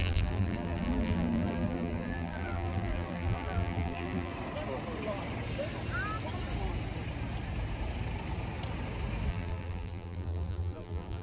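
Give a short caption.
Steady low rumble of a road vehicle or traffic, with faint voices in the background.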